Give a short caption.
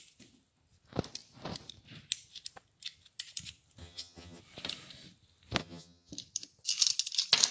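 Small steel parts of an M1 Garand trigger group clicking and scraping as they are handled and fitted into the trigger housing against a stiff new hammer spring. Sharp clicks come at irregular intervals.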